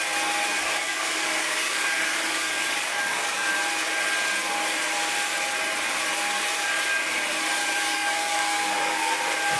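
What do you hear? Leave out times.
A few faint ticks of cereal being scattered on carpet.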